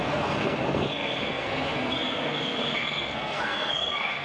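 Toronto subway train running into the station: a loud steady rumble of the cars, with high-pitched wheel squeal building up from about one and a half seconds in.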